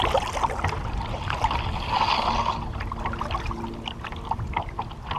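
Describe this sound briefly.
Kayak paddling.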